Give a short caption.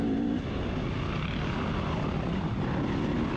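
Off-road dirt bike engine under hard riding, its pitch repeatedly climbing and dropping as the rider works the throttle and shifts.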